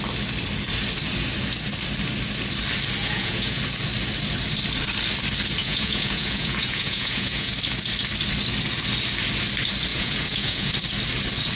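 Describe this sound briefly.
Oil sizzling and crackling in a frying pan as raw kofta meatballs are laid in beside frying meat pieces.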